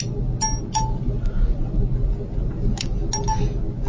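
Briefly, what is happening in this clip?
Steel surgical instruments, forceps and a needle holder, clicking and clinking while a suture is placed: about a dozen sharp, irregular metallic ticks, each with a brief ring, over a faint low hum.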